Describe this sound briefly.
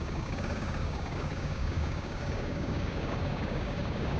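Wind buffeting the microphone over a steady low rumble, typical of a camera riding on a moving bicycle.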